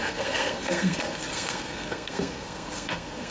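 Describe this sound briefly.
A few scattered faint clicks and light knocks from a card picture mount being handled and shifted against a watercolour painting on a wooden easel.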